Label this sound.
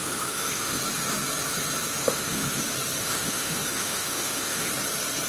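running water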